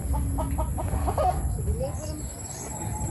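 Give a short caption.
Chicken clucking.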